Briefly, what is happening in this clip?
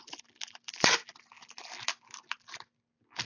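Foil trading-card pack wrappers being torn open and crinkled in the hands.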